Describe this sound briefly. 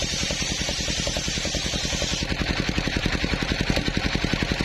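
Table circular saw running and ripping coconut-wood planks: a steady, loud mechanical drone with a fast, even beat underneath and a hiss on top.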